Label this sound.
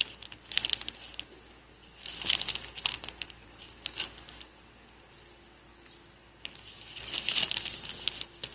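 plastic sheet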